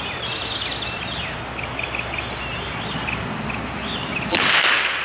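A single shot from a CZ 457 MTR .22LR bolt-action rifle, a sharp crack about four seconds in with a brief fading tail. Small birds chirp before it.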